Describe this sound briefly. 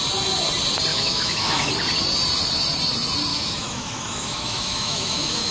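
Syma X5UW-D quadcopter's four small motors and propellers whining in flight, the pitch dropping and rising a few times as the throttle changes.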